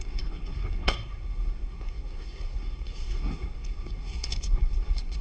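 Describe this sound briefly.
Rustling of a Washingtonia palm's dry dead fronds and clinks of metal climbing hardware as the climber moves, over a steady low rumble of wind on the microphone.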